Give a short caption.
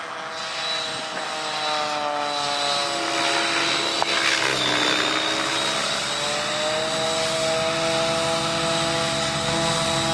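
Align T-Rex 700 DFC electric RC helicopter flying aerobatics: rotor noise and a steady high motor whine, with tones sliding up and down as it manoeuvres.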